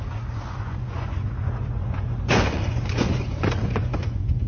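Steady low engine hum. About halfway through comes a loud crunching impact, followed by a few shorter knocks: a car sliding on an icy road and colliding with another vehicle.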